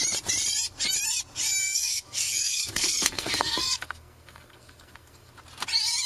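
European starling giving harsh, rasping distress screeches as it is handled in a plastic pet carrier. The screeches come in two bouts, a long run of calls and then a shorter one after a pause, with light clicks and knocks from the handling.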